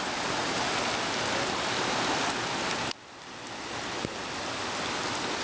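Steady hiss of heavy rain and rushing floodwater. It cuts out abruptly about two and a half seconds in, then builds back up, with a single sharp click about a second later.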